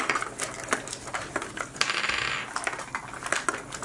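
A Zuru 5 Surprise Mini Brands capsule ball being handled and opened: quick clicks and light clatter of small hard plastic parts, with a brief rustle of its wrapper about two seconds in.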